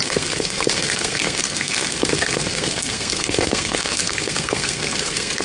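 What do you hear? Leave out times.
Steady rain, with close individual drops heard as dense, irregular pattering clicks over an even hiss.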